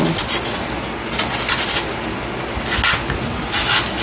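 Rustling and light crackling of artificial greenery being handled and pushed into place in a centerpiece box, with one sharper knock about three seconds in.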